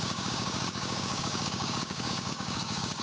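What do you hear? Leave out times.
Homemade table-mounted circular saw running continuously while it rips a lamtoro (leucaena) log into boards: a steady motor hum under the hiss of the blade cutting the wood.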